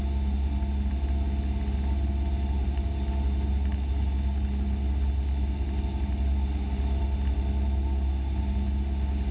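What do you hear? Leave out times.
Cessna 172's piston engine and propeller running steadily in flight, heard from inside the cockpit as a constant low drone with no change in pitch or level.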